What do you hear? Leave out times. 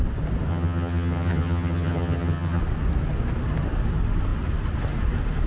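City street traffic: a steady low rumble of cars passing on the road, with light scattered taps of footsteps on the sidewalk.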